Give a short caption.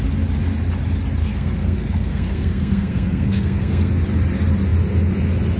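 A vehicle engine idling, a steady low rumble.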